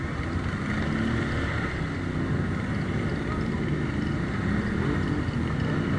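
ATV engine running as it rides along a dirt trail: a steady low rumble with an engine note that shifts a little with the throttle.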